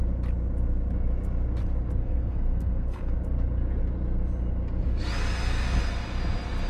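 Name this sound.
drill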